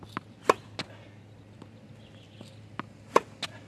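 Tennis balls bouncing on a hard court and struck by a racket: two sharp hits of groundstrokes, about two and a half seconds apart, each with lighter ball pops just before and after it.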